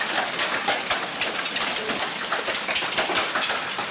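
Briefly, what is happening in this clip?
Golf-ball-sized hail falling with rain: a steady, loud downpour packed with countless sharp clicks and knocks of hailstones striking the ground and nearby surfaces.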